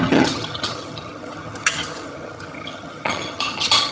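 Light clinks and knocks of dishes or cutlery being handled during a meal: a few sharp knocks at the start, a single one about two seconds in, and a quick run of clicks near the end.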